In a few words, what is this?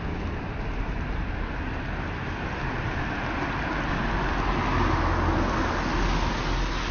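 car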